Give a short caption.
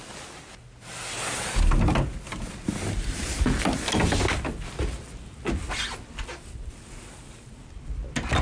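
A hard-shell suitcase being handled, with a short sliding rub.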